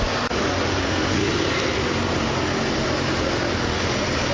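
A motor vehicle engine idling steadily, a low hum under a constant hiss.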